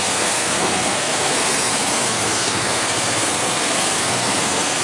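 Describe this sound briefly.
Steady rush of wind buffeting the microphone and water rushing past the hull of a glacier cruise boat under way.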